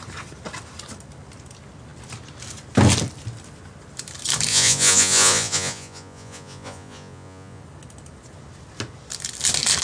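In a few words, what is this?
card pack wrapper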